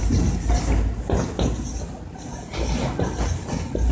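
Marker pen writing on a whiteboard: faint scratching strokes with small taps, and a brief pause about two seconds in.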